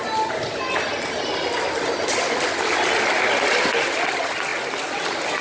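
Indistinct speech and audience chatter echoing in a large indoor hall.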